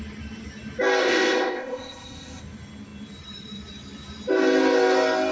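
Union Pacific locomotive air horn sounding for a grade crossing: a short blast about a second in, then a long blast starting about four and a half seconds in and still going at the end. This is the standard crossing warning from the approaching train's lead unit.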